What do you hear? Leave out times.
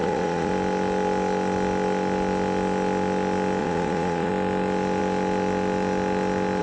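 Air compressor running with a steady droning hum, starting abruptly, while a van tyre is pumped up at its valve to bring the air pressure level with the other tyres.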